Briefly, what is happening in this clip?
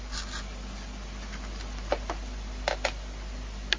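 A hamster gnawing on a wooden pencil: scattered sharp, dry clicks and crunches, several in quick pairs.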